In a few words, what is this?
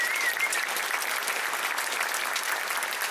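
audience applause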